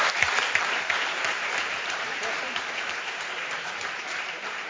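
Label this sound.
applause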